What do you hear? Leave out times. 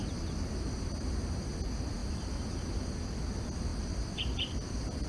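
Forest soundscape: a steady high-pitched insect drone.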